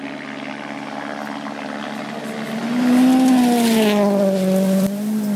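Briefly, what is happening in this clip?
Ford Fiesta RS WRC rally car's turbocharged four-cylinder approaching and passing at speed on a gravel stage.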